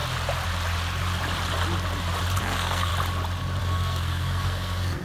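Outboard motor of a small open fishing skiff running steadily at a distance as a low hum under a watery hiss; the hum stops abruptly near the end.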